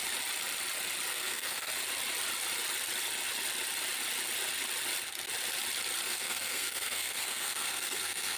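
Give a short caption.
Small DC motor driving a homemade two-cylinder model engine mechanism, running with a steady mechanical whirring clatter.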